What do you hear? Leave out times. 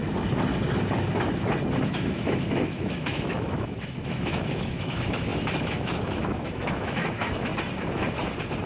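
Passenger train running at speed, heard from an open coach window: a steady rumble of wheels on the track, with clickety-clack over the rail joints.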